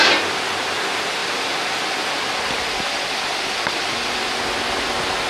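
Steady rushing noise of a working restaurant kitchen, after a loud, short whoosh at the very start, with one small click about three and a half seconds in.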